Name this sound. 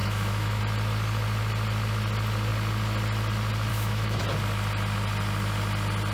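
diesel engine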